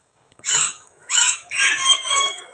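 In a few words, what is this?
parakeet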